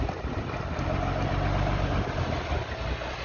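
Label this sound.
reversing alarm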